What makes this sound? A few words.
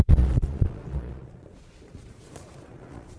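explosion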